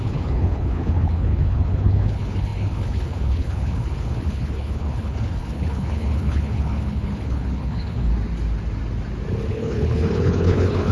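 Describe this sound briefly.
City street traffic with cars and trams passing, a steady rumble throughout.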